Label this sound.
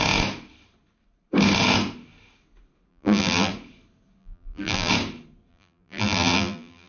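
welder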